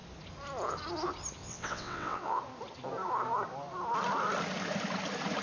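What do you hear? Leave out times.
Frogs calling in short repeated croaks at a pond, with a few high bird chirps among them.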